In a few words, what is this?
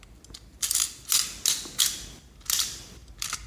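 hard object knocks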